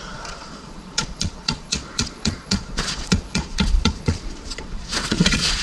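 A quick run of about a dozen sharp knocks, roughly four a second, lasting about three seconds, then a soft rustle near the end.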